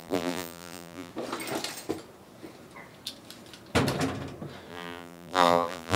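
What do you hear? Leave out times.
Handling noises at a small washing machine.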